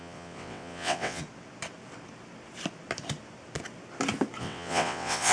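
Trading cards being handled and flipped through by hand: scattered light clicks and ticks of card stock sliding and tapping against the stack, coming more often near the end.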